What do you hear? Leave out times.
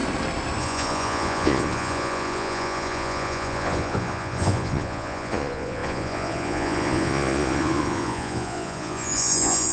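Garbage truck at work.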